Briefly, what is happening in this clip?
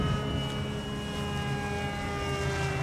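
Brushless electric motor (E-flite Power 25) and pusher propeller of a radio-controlled X-29 parkjet whining in flight overhead, the pitch of the whine falling slowly.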